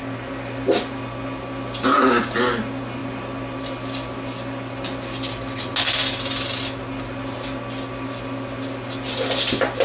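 Short, sharp clicks and clatters from a golden retriever and a beagle puppy playing on a hardwood floor. The loudest clatter comes about two seconds in, and a sharp one about five and a half seconds in is followed by a second of rustling. A few more clicks come near the end.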